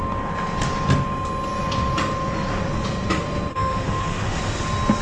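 A Rhaetian Railway electric train standing at the platform with its doors open: a steady hum and a constant whine from its onboard equipment. A few short knocks and clicks, from footsteps and bags, come as passengers board.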